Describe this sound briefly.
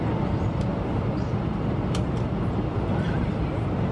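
Steady cabin noise inside an Airbus A320 heard at a window seat beside the engine: jet engine and airflow, an even low rumble with hiss above it, as the airliner descends toward landing.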